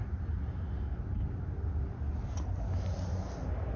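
Steady low outdoor rumble with no clear single source, running without a break under a few faint ticks.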